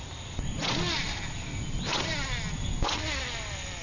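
Steady high-pitched drone of insects, crickets or cicadas, chirring without pause. Three short sharp sounds stand out over it, about a second apart.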